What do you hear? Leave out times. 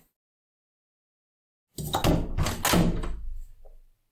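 Two separate door recordings with a gap of silence between them.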